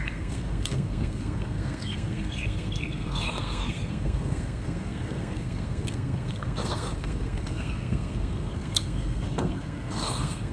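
Fingers mixing rice and mung dal in a steel plate: soft wet squishing, with scattered sharp clicks of fingers against the metal. A few short chirps sound about two and a half seconds in.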